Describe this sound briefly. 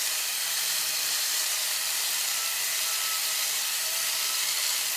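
Electric power tool running with a whine that wavers in pitch.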